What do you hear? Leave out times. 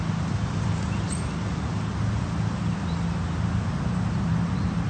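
A steady low machine hum, like a motor running.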